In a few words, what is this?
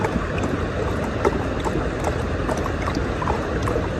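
dog drinking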